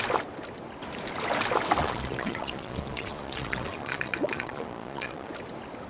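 Water lapping and splashing against a fishing boat's hull, with scattered small knocks.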